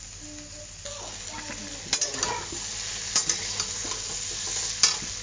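Cauliflower, onion and spices sizzling in oil in a metal kadhai while a metal spatula stirs them. The sizzle grows louder about half a second in, and the spatula strikes the pan sharply about three times.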